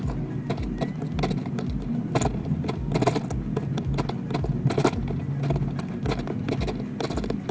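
Cardboard jigsaw puzzle pieces clicking and rustling as a hand rummages through a box full of them: a faint, irregular patter of small taps.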